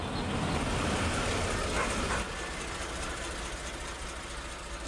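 Car engines idling with a steady low rumble, a little louder for the first two and a half seconds and then a step quieter, with a single click near the end.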